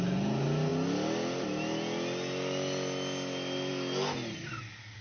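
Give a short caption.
Turbocharged LS V8 in a Fox-body Mustang revving up in two steps during a burnout, the rear tires spinning in smoke, with a turbo whistle climbing alongside.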